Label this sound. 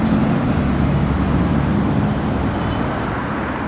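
road traffic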